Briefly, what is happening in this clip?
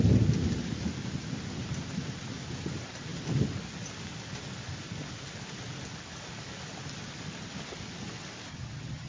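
Thunderstorm: long rolls of thunder rumbling in waves over steady rain.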